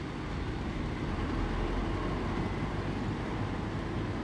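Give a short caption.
Full-size diesel tour coach manoeuvring at low speed, its engine running steadily.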